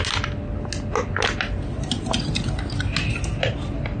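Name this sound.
plastic wrapping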